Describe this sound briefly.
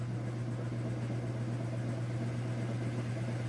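KitchenAid Superba top-load washer (direct-drive motor) running in its spin, a steady low motor hum with the whirr of the spinning tub.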